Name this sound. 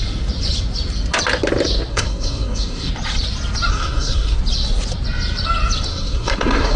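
bird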